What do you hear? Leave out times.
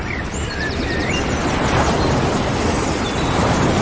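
Outdoor nature ambience.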